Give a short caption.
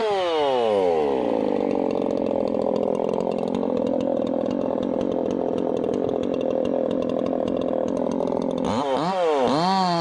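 Muffler-modded Maruyama/Dolmar 5100S 50 cc two-stroke chainsaw cutting Turkey oak logs.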